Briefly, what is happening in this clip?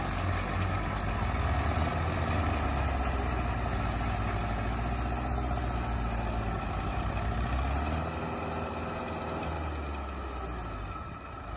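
Several tractor diesel engines running hard together under heavy load, pulling a sugarcane-laden trailer stuck in mud.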